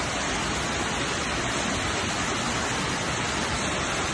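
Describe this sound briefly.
A steady, even hiss with no distinct events and no change in level.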